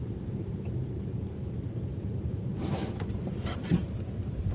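A boat engine running steadily with a low hum. About two and a half seconds in come brief scraping rustles, ending in a sharp knock.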